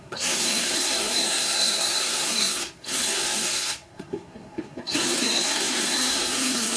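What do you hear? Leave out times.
Ryobi cordless drill drilling out the hinge rivets of a sheet-steel alarm cabinet.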